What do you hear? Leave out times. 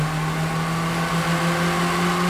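Car engine accelerating at full throttle in fourth gear on a rolling road (chassis dynamometer), with the driven wheels spinning the rollers.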